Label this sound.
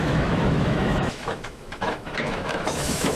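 steam locomotive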